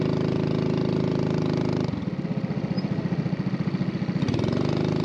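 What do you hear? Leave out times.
Racing kart engine running under throttle on track.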